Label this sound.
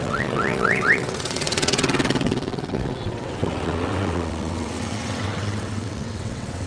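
motorcycle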